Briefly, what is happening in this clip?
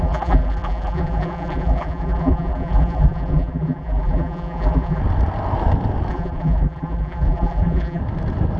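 Wind buffeting a bicycle-mounted action camera's microphone over steady road and traffic rumble while riding through city streets.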